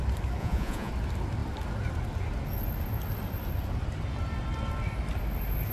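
Steady outdoor city ambience while walking: a low rumble of road traffic with faint voices of people passing on foot.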